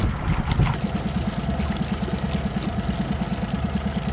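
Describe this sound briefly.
40-horsepower outboard motor running at trolling speed, a steady low hum with water washing along the hull.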